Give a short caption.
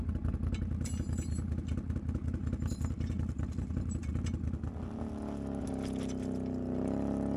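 ATV engine running steadily, with scattered metal clatter and scrapes.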